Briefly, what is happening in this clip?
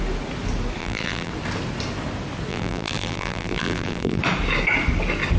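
Metal forks scraping and clinking against ceramic plates while scooping food, heard as scattered light clicks and scrapes.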